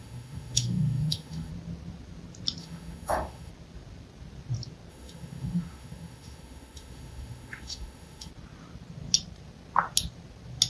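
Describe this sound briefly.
A fine blade scoring thin cuts into a hard bar of soap, making faint, crisp clicks that come irregularly, a few at a time.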